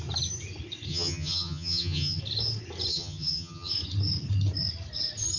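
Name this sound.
insect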